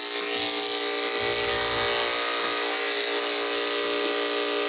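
Corded electric dog-grooming clippers running with a steady, unchanging hum.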